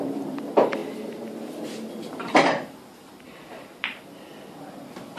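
Pool balls and cue on an English pool table: about five separate sharp clacks and knocks a second or more apart, several with a short ring after them, the last near the end.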